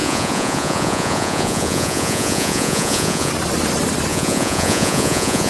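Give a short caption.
Rotors and twin turboshaft engines of MH-60R Sea Hawk helicopters running on the ground, a steady dense noise.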